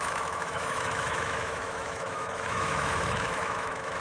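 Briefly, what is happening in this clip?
John Deere 331G compact track loader running a forestry mulcher head.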